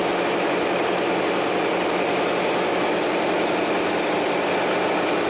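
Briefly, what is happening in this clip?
Large inline marine diesel engine of a fireboat running steadily in its engine room: a loud, constant, unchanging machine noise with a steady hum.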